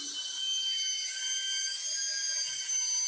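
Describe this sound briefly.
Handheld electric belt sander running steadily while sanding an old wooden plank, giving a loud, high, steady whine.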